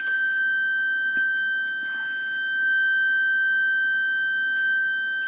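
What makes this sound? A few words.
buzzer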